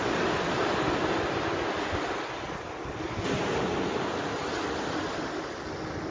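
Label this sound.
waves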